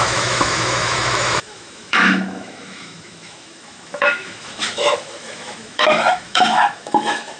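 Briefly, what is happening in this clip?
A spoon scraping and knocking against a small metal saucepan as thick oat porridge is scraped out into a ceramic bowl: about a dozen sharp, ringing clinks and scrapes in quick succession.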